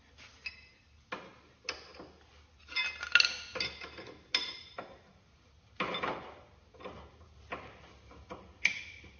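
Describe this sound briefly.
Wrench and metal hydraulic coupler fitting clinking and tapping irregularly as the fitting is worked into its mount, a few of the clinks ringing briefly.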